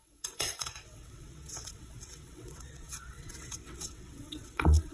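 Table knife spreading soft cream over bread on a plastic cutting board: faint scraping, with a few light clicks about half a second in and a soft knock near the end.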